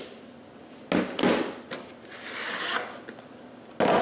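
Plastic VHS cassettes and cases being handled: two sharp clacks about a second in, a quarter second apart, then a longer scraping rustle, and another clack near the end.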